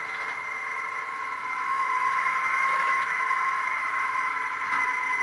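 Lifeboat davit winch running, a steady whine at a few fixed pitches that grows slightly louder about one and a half seconds in.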